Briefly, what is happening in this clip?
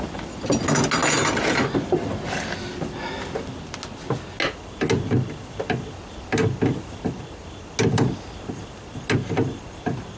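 Hand tools tightening nuts on an outboard motor's transom mounting: a socket ratchet and a wrench clicking and scraping in short, irregular strokes.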